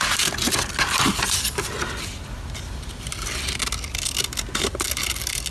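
Scissors snipping through a thin book page: a run of quiet, crisp snips, with a lull about one and a half seconds in before they pick up again.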